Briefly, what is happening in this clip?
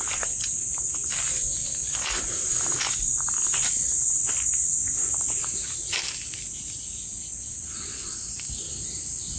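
Steady high-pitched insect chorus, with scattered clicks and rustles.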